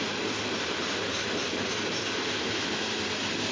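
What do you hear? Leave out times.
Loaded coal cars of a long freight train rolling past, with a steady rumble of steel wheels on the rails.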